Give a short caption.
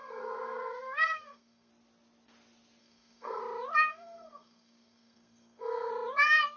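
White short-legged Munchkin cat meowing loudly over and over: a brief call.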